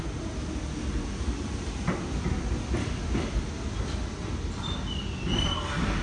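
New York City subway train pulling into a station: a steady rumble with wheels clacking over rail joints, and a high squeal from about four and a half seconds in as it slows.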